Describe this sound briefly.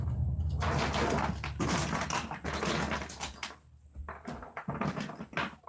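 Small plastic toys clattering and rustling as they are rummaged through by hand.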